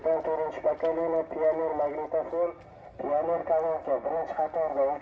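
Speech only: a voice talking almost without pause, thin and narrow in tone like speech over a radio.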